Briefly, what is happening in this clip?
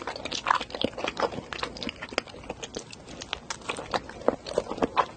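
Close-miked chewing of raw salmon sashimi: constant irregular mouth clicks and smacks as the soft fish is bitten and chewed.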